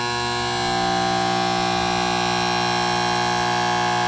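Spot welder humming steadily as it passes current through a seized steel nut, heating it red hot to break it loose.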